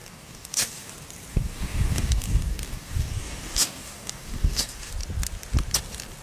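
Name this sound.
fire steel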